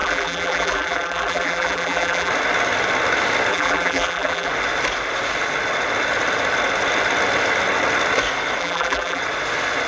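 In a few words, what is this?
toy track booster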